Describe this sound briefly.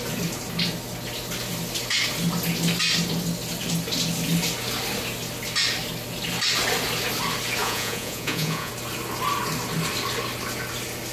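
Water running from a kitchen tap.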